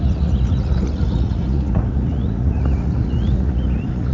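Wind rumbling on the microphone over open water, with a small bird chirping short, twisting notes in the background, clearest in the second half.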